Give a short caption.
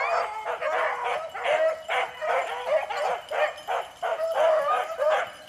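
A pack of hunting beagles baying and barking.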